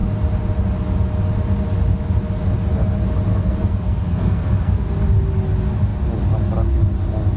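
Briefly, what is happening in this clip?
Steady low rumble and hum of a jet airliner's engines heard from inside the cabin while it taxis.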